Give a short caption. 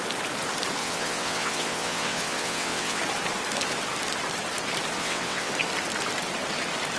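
Steady rain falling on forest foliage: an even hiss of rain with many single drop hits ticking through it, unchanging throughout.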